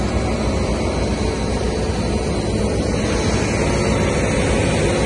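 Steady rushing road noise and engine hum of a truck-mounted road-marking machine driving slowly along a highway, growing slightly louder.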